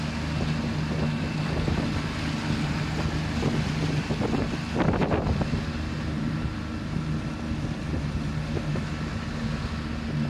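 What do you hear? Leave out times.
Small motorboat's engine running steadily at an even pitch.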